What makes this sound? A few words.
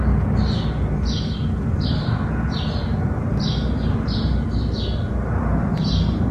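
animal call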